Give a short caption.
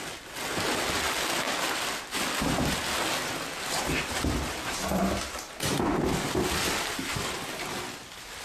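Hands rummaging through polystyrene packing peanuts in a cardboard box and crinkling the plastic wrap around a heavy part: a continuous rustle with many sharp crackles.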